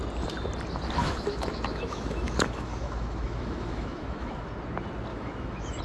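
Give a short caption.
Steady rush of a fast-flowing river.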